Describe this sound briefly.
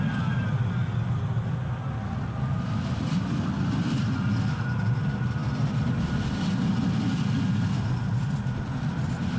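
Bombardier Flexity Swift M5000 light-rail tram passing at close range: a loud low rumble from its wheels and running gear with a faint higher whine.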